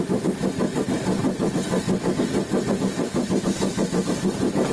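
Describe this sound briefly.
W.G. Bagnall saddle-tank steam locomotive Florence No. 2 working along the line, heard close up from its footplate, its exhaust beating rapidly and steadily.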